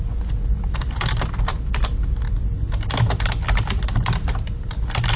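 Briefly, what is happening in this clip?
Typing on a computer keyboard: quick keystrokes in a few short bursts.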